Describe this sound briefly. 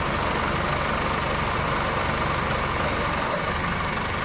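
2012 Honda Civic EX's 1.8-litre four-cylinder engine idling steadily with the hood open, running for an alternator output test that shows the alternator undercharging at under 13 volts.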